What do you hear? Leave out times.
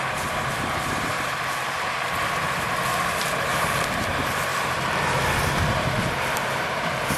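Combine harvester running while cutting a wheat crop: a steady, unbroken machine drone.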